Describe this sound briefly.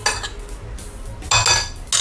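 Hand potato masher pressing boiled potatoes in a glass bowl, knocking and clinking against the glass several times at an irregular pace.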